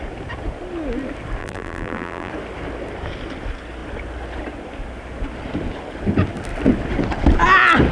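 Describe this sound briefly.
White-water river rushing and splashing around a kayak, with water washing over the camera.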